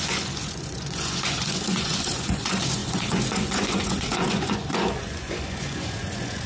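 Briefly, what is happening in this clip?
The chain of a mountain bike's 27-speed Shimano drivetrain running over the cassette and chainrings as the cranks are turned by hand, with the rear freewheel ticking.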